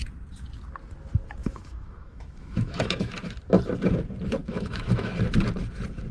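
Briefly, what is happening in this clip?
Handling noises of a 12 V rocker-switch panel and its wiring being worked into a cut-out in a van's wall board: scattered clicks, knocks and rustling scrapes.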